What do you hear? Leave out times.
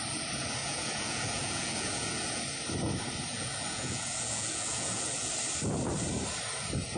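Super typhoon winds and heavy rain: a steady, loud rushing roar.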